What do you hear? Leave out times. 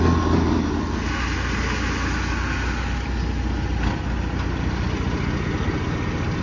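Diesel engine of a loaded tractor-trailer dump truck pulling slowly, its pitch rising and falling.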